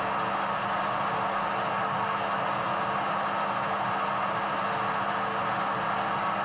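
Edgwick metal lathe running steadily: a constant machine hum with a low steady tone.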